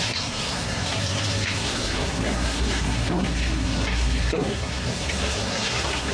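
Shower water running steadily with a spraying hiss. Two brief louder sounds come about three and four seconds in.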